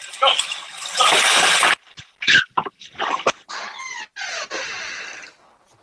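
Outdoor audio of a phone video played through a Zoom screen share: a loud burst of rushing noise, then a few short sharp sounds and two longer calls, cutting off suddenly near the end.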